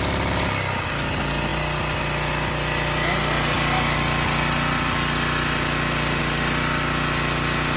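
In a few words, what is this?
lawn mower engine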